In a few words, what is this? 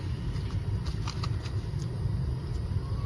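animal call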